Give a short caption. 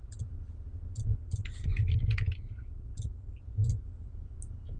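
Computer mouse clicks, single and spaced apart.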